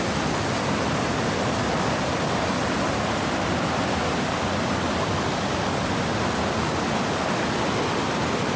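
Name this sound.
stream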